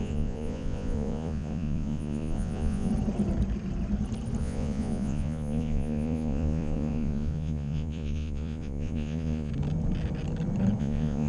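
Garden model train running along plastic track, heard from a camera riding on it: a steady rumble of wheels on the rails under a motor whine that wavers up and down in pitch. Between about seven and a half and ten and a half seconds in, a patter of quick light clicks.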